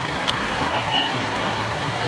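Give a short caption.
Steady distant rumble of an approaching electric multiple unit, a Stadler FLIRT, with a few faint clicks.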